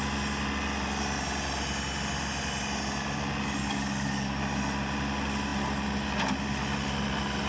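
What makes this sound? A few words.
tractor engine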